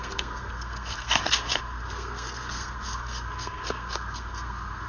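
A torn scrap of old book paper being handled and dabbed around its edges with an ink blending tool: soft paper rustling and light taps, with a few louder crinkles about one and a half seconds in. A steady hum and hiss runs underneath.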